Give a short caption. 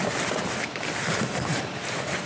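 Rustling of tent fabric with scattered light clicks and knocks as the side fabric of an iKamper Skycamp 2.0 hardtop roof tent is tucked in by hand while the tent is being closed.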